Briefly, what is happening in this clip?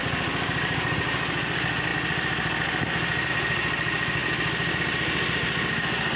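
A small engine idling steadily.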